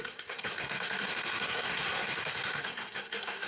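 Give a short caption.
Sewing machine stitching in two runs, each starting up and settling into a fast, even stitch rhythm.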